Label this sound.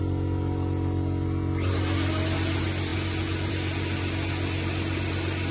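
power tool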